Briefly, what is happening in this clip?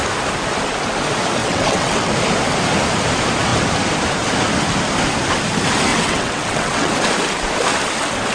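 Ocean surf.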